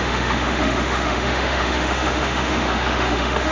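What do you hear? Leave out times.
Heavy diesel engine of earthmoving machinery running steadily at a low pitch.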